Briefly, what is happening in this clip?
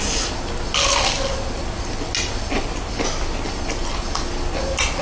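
Close-miked eating sounds: a person chewing.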